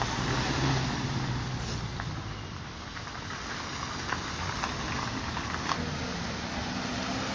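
Street traffic noise: a steady rush of passing vehicles with engines running, with a faint low hum underneath.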